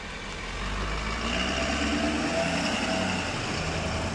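Box ambulance on a Ford truck chassis pulling out of its bay and driving past. Its engine and tyres get louder about half a second in, then hold steady.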